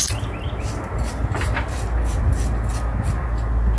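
Steady low rumble of outdoor background noise, with a sharp click shortly after the start.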